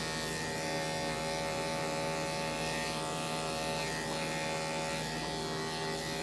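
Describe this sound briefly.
Corded electric dog grooming clippers running with a steady buzz, shearing through a matted coat.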